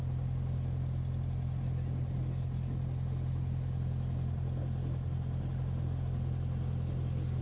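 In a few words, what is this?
aircraft engine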